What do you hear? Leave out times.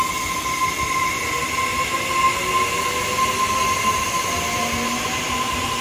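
JR Kyushu 811 series electric train pulling away from a station: its traction motors whine, rising in pitch as it gathers speed, over wheel and rail rumble.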